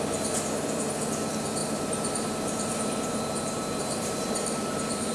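Electric gantry crane hoist running steadily as it lifts a small steam locomotive. It gives a constant mechanical hum with a thin, high, steady whine over it.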